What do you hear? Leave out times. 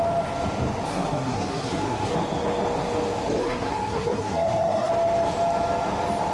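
Singapore MRT train running at speed, heard from inside the carriage.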